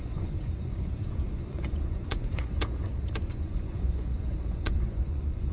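Cabin noise of a car driving slowly on a rough dirt road: a steady low rumble of tyres and engine, with a few sharp knocks and clicks from stones and bumps.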